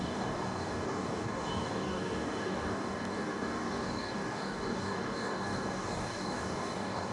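Steady mechanical room noise, an even whir with faint high-pitched whines. One whine switches on and off repeatedly in the second half.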